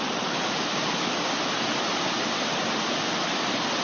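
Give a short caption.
A small waterfall and mountain stream rushing steadily into a rocky pool.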